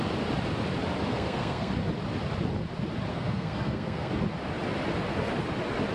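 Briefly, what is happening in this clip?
Heavy surf breaking and foaming over a rocky shore, a steady rush of water, with wind buffeting the microphone.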